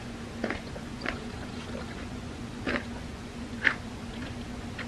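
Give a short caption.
Close-miked biting and chewing of crisp ice cream cone pieces with ice cream.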